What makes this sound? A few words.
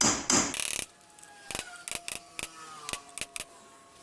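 hammer and punch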